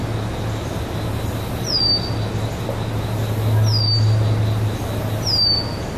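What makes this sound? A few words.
bird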